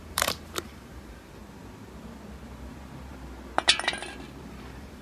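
Light metallic clinks: two sharp ones near the start, then a quick jingling cluster about four seconds in.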